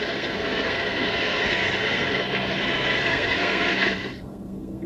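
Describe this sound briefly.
Electric motor and tracks of a radio-controlled model tank, a steady whirring clatter that grows a little louder as it drives closer.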